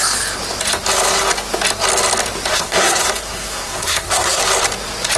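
Rotary telephone dial being turned and whirring back with quick clicks, several times in a row as a number is dialled.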